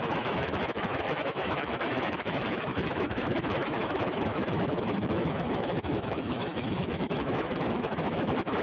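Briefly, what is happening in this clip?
Helicopter in flight heard from inside its cabin: a steady, loud wash of rotor and engine noise mixed with wind buffeting the microphone.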